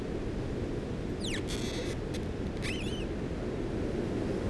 Luttons, UK - Humpback tree ...
Branches rubbing and creaking in a gale ... lavalier mics in a parabolic ...
Malton, UK, 29 January 2016, ~09:00